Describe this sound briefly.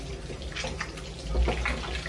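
Bare hands squishing and turning raw chicken pieces in a wet marinade in a glass bowl: irregular squelching and sloshing.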